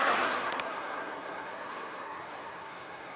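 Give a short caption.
Airbus A319-111's CFM56 jet engines on final approach, heard from afar as a steady rushing noise with a faint whine.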